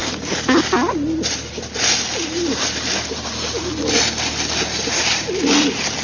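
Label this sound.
pigeon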